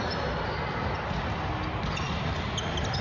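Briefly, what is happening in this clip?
Steady reverberant background noise of a large gym hall.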